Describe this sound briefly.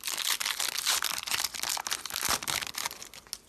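Foil wrapper of a Donruss basketball card pack crinkling and tearing as it is pulled open by hand: a steady run of sharp crackles and rustles.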